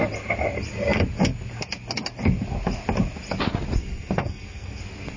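Scattered metal clicks and knocks of hand tools being fitted against a jet ski's steel hood-strut bracket, with a quick cluster of clicks about two seconds in, over a low steady hum.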